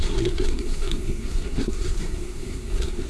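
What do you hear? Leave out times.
Mountain bike ridden over a bumpy dirt track, heard from a bike- or body-mounted action camera.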